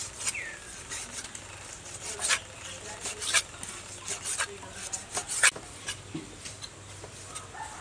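A cleaver slicing pork heart on a wooden chopping board, with irregular sharp knocks as the blade goes through the meat onto the board. There are about a dozen knocks, the loudest about five and a half seconds in.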